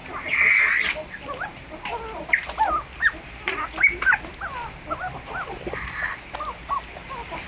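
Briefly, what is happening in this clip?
Birds calling.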